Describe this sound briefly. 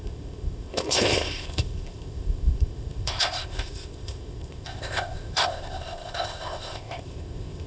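A hooked flounder splashing at the water's surface as it is brought to hand.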